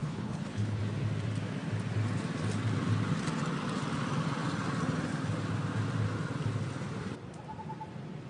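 Outdoor ambience: a steady rushing noise that drops away abruptly about seven seconds in. After that, a bird repeats a short run of quick, same-pitched notes every second or so.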